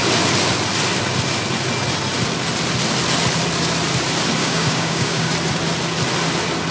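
Heavy downpour on a moving car: rain on the roof and windscreen and tyres running through standing water on a flooded road, heard from inside the cabin as a steady rushing hiss over a low road drone.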